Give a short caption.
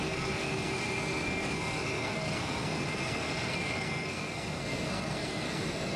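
Airbus A320 jet engines running.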